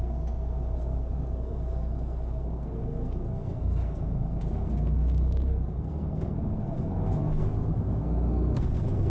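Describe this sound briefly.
A city bus running, heard from inside the passenger cabin: a steady engine hum and road rumble.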